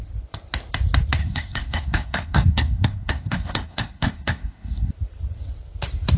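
Quick, even taps of a wooden club on a stake, driving down the edge of a poncho shelter: about five sharp knocks a second for some four seconds, then a few more near the end.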